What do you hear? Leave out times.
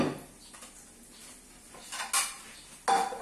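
Metal kitchen utensils and cookware clinking and clattering in a run of sharp knocks, some ringing briefly.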